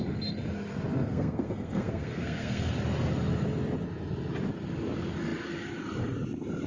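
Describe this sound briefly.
Busy street traffic passing close by: motorcycle and minibus engines running. One engine grows louder late on as it passes near.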